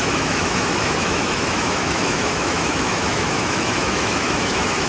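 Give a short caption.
Rain falling steadily in a downpour, an even rushing noise that does not let up.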